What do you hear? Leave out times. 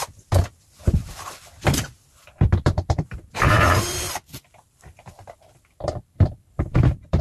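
Power drill run in many short bursts, each whirring up in pitch, with wooden knocks and thunks between them.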